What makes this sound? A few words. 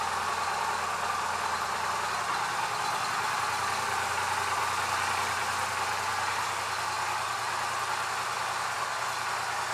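motorcycle engine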